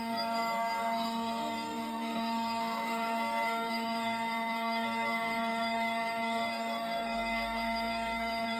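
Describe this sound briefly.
Key-cutting machine's cutter motor running with a steady electric whine.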